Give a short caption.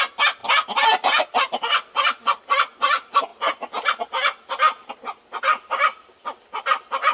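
Chickens clucking in rapid runs, broken by short pauses.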